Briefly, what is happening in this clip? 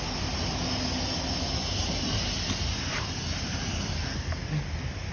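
Steady outdoor noise of a truck yard: a continuous hiss over a low rumble, with a thin high-pitched whine held throughout and a few faint clicks.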